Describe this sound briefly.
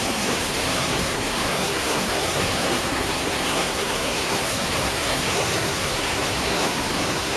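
Steady rush of flowing mountain water, an even, unbroken hiss.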